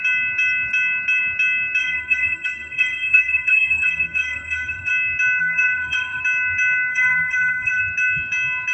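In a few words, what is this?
crossing bell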